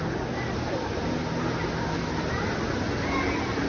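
Steady rush of running water through a children's tube water slide and play structure, with faint voices in the background.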